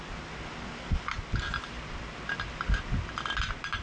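Aluminium bait-mold plates clinking and knocking as the mold is handled and worked open: a scatter of short metallic clicks and light taps, busiest toward the end.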